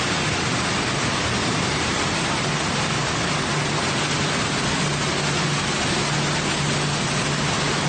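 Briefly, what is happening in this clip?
Machinery of a continuous crayfish frying and cooling line running: a steady, even hiss over a constant low hum, with no change throughout.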